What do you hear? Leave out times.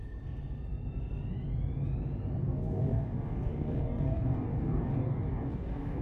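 Tobu 30000 series electric train pulling away.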